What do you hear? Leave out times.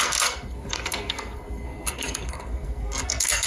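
Small metal bolts being fitted into a bicycle stem and handlebar by hand: scattered light clicks, taps and rubbing of metal on the stem.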